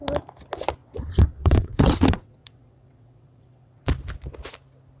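Slime being squeezed and pulled by hand: a run of sharp crackles, pops and tearing sounds, loudest about two seconds in, then a shorter bunch of clicks about four seconds in.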